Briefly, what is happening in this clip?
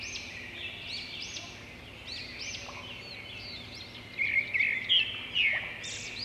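Birds chirping and singing in quick high trills that come in repeated bursts.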